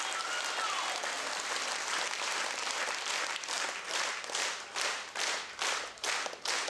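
A theatre audience applauding, then falling into rhythmic clapping in unison about three and a half seconds in, at about two to three claps a second.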